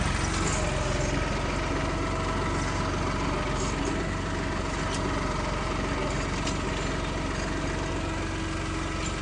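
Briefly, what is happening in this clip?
Tractor diesel engine running steadily as it pulls a mounted seed drill, heard from the driver's seat.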